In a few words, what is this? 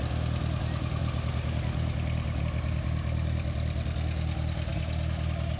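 airplane engine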